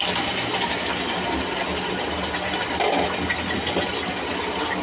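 Wet green masala paste poured into hot oil in an aluminium pot, sizzling steadily, with a brief knock about three seconds in.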